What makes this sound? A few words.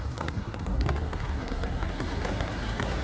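rain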